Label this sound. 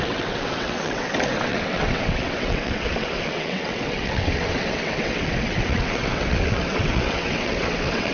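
stream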